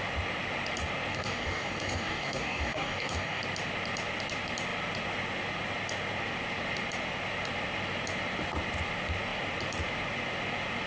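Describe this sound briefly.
Light, irregular clicks of computer keys over a steady background hiss.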